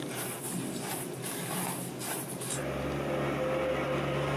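A silicone spatula stirring and scraping graham cracker crumbs and sugar in a stainless steel bowl, a run of soft gritty strokes. About two and a half seconds in, a steady low hum starts.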